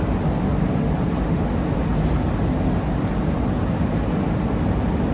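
A steady low rumble with a constant low hum running through it, the kind of sound made by machinery. A few faint, very high, thin rising whistles come about half a second in and again near the end.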